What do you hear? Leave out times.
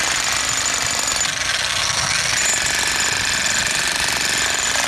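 Portable generator running steadily.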